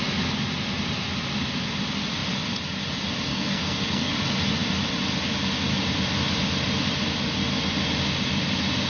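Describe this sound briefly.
Claas Lexion 7400 combine harvester running steadily while harvesting barley: a deep, even engine drone under a broad rushing noise, with a thin high whine above it.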